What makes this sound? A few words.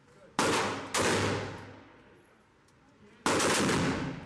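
gunshot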